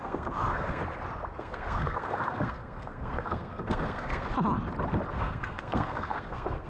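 Sea water sloshing and splashing around a kayak, with wind on the microphone and scattered small splashes and knocks while a crab ring is hauled up by hand.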